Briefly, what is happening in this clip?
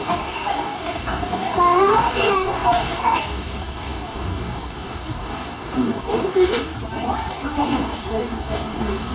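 Children's voices and play noise in a large gymnastics gym, with scattered knocks and thumps.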